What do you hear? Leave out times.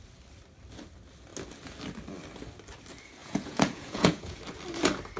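Scattered rustles and light knocks from rubber balloons being handled.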